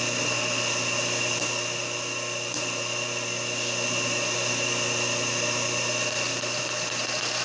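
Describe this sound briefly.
Singer 20U zigzag sewing machine doing machine embroidery in three spurts, each starting with a rising whine as it gathers speed; between spurts its motor keeps humming steadily, with a few single clicks.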